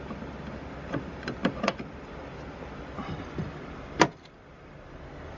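Cordless electric ratchet running as it backs out a T50 Torx seat belt anchor bolt, with scattered clicks of metal and plastic. It stops with a sharp clack about three and a half seconds in.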